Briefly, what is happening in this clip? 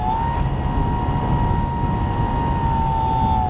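Electric motor and propeller of an E-flite Apprentice S 15e RC trainer plane whining in flight, heard from under the fuselage with wind rushing over the microphone.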